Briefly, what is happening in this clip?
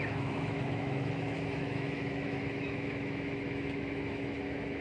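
A motor running steadily: a constant droning hum that does not change in speed or loudness.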